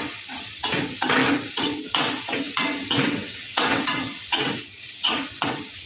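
Metal slotted spoon scraping and clinking against a metal kadhai as an onion-tomato masala is stirred, in repeated irregular strokes about two a second, over a steady sizzle of frying.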